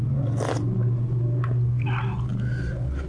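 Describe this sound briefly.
Close-miked chewing of spicy instant noodles.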